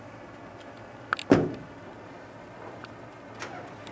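A short click, then one loud, sharp thump about one and a half seconds in that dies away quickly, over low room noise.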